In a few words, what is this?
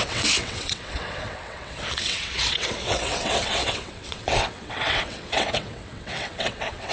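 pencil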